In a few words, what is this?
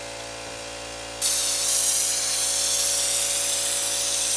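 spray gun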